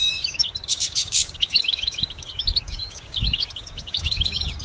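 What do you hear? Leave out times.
European goldfinch singing: long runs of rapid twittering notes with short pauses between phrases, along with occasional low thumps.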